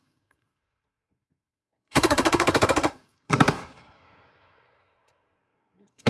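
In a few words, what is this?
machine gun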